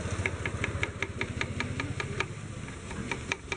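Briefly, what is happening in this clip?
Knife chopping onions on a wooden cutting board.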